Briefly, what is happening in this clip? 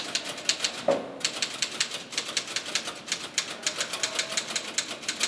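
Fast typing on a keyboard: keystrokes click in quick, dense runs, broken by a few short pauses.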